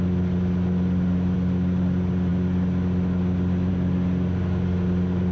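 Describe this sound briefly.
Van's RV-8's four-cylinder Lycoming engine and propeller droning steadily in a climb, the pitch holding even throughout.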